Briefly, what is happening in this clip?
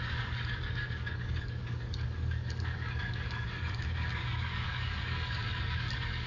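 Factory sound decoder of an HO scale Atlas ALCO diesel locomotive playing a diesel engine running, through its small onboard speaker, with light clicking from model freight cars rolling over the track.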